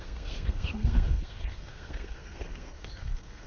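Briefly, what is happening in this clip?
Outdoor ambience while walking on a woodland path.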